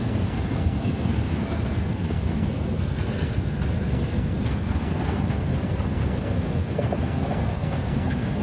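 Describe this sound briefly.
Freight wagons rolling past on the rails: a steady, loud rumble of steel wheels with clickety-clack over the rail joints.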